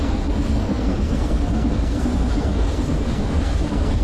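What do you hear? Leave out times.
Nilgiri Mountain Railway toy train running along the track, a steady rumble and rattle of the moving coach.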